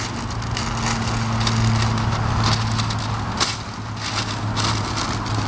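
Newspaper crumpling and rustling in irregular bursts as sheets are pulled apart and stuffed into the gaps of a stacked firewood pile, with the odd knock of paper and hands against the split logs. A steady low hum runs underneath.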